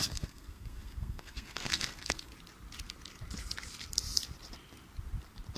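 Plastic bag crinkling and rustling in short, scattered bursts as it is handled.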